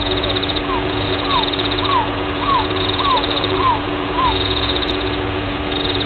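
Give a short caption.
Night-time animal chorus.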